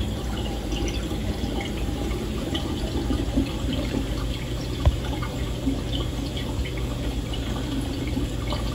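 Water trickling and dripping steadily in a saltwater reef aquarium's circulation, over a low steady hum, with one faint click just past halfway.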